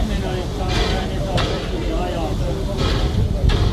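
Four short hisses of steam, in two pairs, from a Finnish Hr1 'Ukko-Pekka' steam locomotive standing at the platform. People are talking underneath.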